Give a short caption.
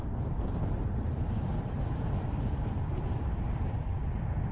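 Race car lapping a wet circuit, heard from onboard: a constant loud rumble of engine, tyre and wind noise.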